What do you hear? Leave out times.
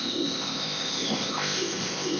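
Steady machine-shop noise from running CNC machine tools and an automatic robot machining cell: a constant mechanical hum and hiss with several steady tones.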